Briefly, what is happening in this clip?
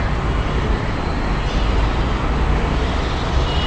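A steady low rumble.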